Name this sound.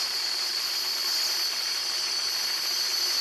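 vacuum cleaner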